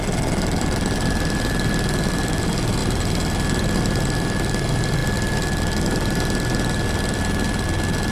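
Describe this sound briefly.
Helicopter in flight, heard from inside the cabin: steady, loud engine and rotor noise with a thin, steady high whine.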